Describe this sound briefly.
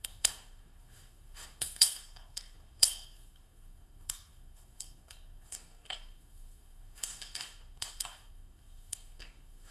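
Irregular sharp metallic clicks and clinks as aluminium caps on a Vincent V-twin's cylinder heads are unscrewed and lifted off by hand.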